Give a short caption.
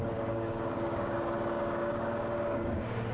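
Ferrari GTC4Lusso's V12 through its Capristo aftermarket exhaust, heard from outside the car while it drives on.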